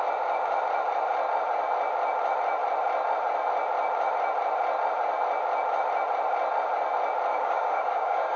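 Class 66 diesel engine sound from a model locomotive's DCC sound decoder, played through a small 25x25x7 megabass speaker, running steadily with a faint high whine over it.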